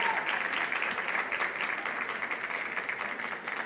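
Audience applause, a dense patter of many hands clapping that gradually dies down. A held tone stops just after the start.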